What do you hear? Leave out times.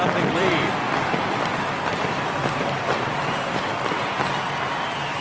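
Baseball stadium crowd cheering a home-team home run, the noise slowly dying down.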